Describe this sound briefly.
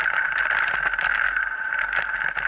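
Mountain bike riding over a rough dirt singletrack, heard through a camera carried by the rider: a steady rushing noise with frequent knocks and rattles as the bike goes over bumps.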